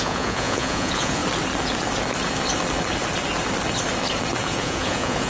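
Steady heavy rain falling, with a few louder drops tapping on surfaces now and then.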